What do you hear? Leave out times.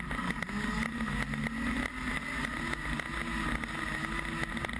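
Modified production speedway car's engine heard from inside the cockpit.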